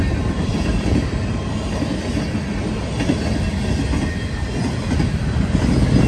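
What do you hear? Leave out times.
Freight train rolling past at close range: steady rumble and clatter of railcar wheels over the rails.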